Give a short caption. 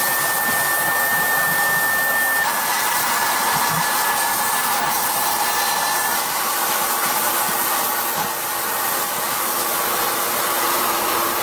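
Sandblast cabinet's blast gun running, a steady loud hiss of abrasive blasting the rust off steel gun parts.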